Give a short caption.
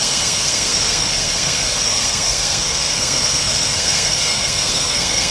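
Blue Angels F/A-18 Hornet jets running their twin turbofan engines on the ramp before takeoff: a loud, steady jet whine with a high piercing tone over a low rumble.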